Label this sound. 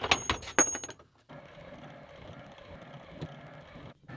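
milling machine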